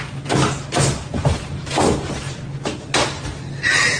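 Several short sharp knocks or thumps at uneven intervals, with a brief high tone near the end.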